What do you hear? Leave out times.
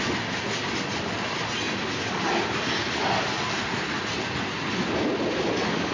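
Freight train cars (covered hoppers and lumber-loaded flatcars) rolling past close by: steady rumble of steel wheels on rail with repeated clicking as the wheels cross rail joints.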